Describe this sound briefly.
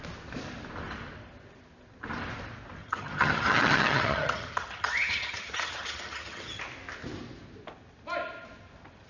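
Thuds of gloved punches and kicks landing during a kickboxing exchange, in the echo of a large hall, with shouting voices from ringside.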